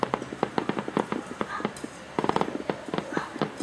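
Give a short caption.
Aerial fireworks crackling.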